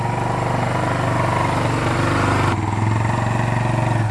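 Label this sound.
machine gun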